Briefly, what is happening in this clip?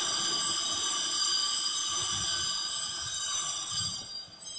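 A bell ringing continuously with a bright, metallic tone of several steady high pitches.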